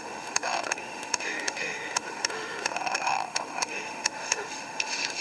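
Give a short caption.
Playback of an earlier recording through a small handheld device's speaker: a quick, regular run of taps with a voice sounding along over them.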